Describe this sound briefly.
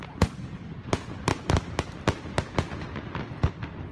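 Fireworks display.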